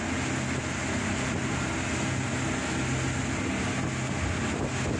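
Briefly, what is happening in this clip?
Fast motorboat's engines running steadily under way, a constant drone with a pulsing low hum.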